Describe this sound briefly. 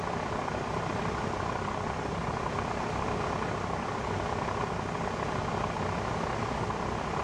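Cessna A150M Aerobat's engine and propeller running steadily at landing-approach power, with wind noise, heard inside the cockpit.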